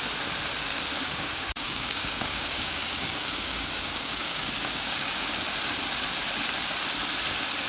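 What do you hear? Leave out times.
Flour-coated chicken pieces deep-frying in a pan of hot oil, sizzling steadily.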